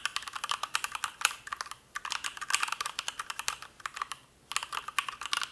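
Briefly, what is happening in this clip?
Fast continuous typing on a Matrix Noah keyboard with Swagkeys Luminous switches, an aluminium plate and PBT keycaps.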